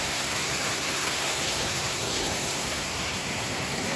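Steady rush of water from a small waterfall and a rocky mountain stream, with one sharp click just after the start.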